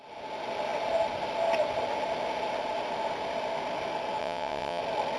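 Steady outdoor background noise of a ballfield picked up by the game camera's microphone, fading in about a quarter of a second in after a brief silence.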